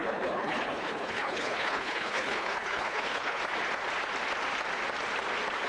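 Audience applauding steadily: dense clapping from a hall full of people.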